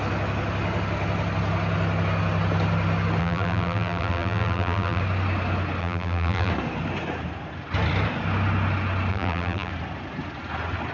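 Tractor diesel engine running steadily while its hydraulic tipping trailer raises the bed and the mud slides out, with a rough noisy layer over the engine hum. A few sharp knocks come about six, seven and a half and nine seconds in, where the engine note briefly dips.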